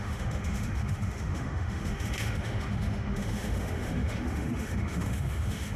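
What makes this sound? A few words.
road traffic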